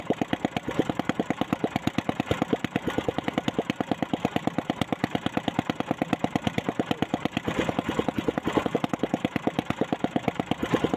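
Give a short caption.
Small boat engine idling steadily with a rapid, even putter.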